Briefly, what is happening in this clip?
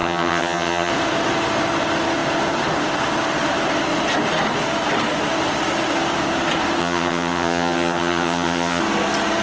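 Caterpillar backhoe loader's diesel engine running steadily, with a constant hum, while the backhoe arm digs a trench.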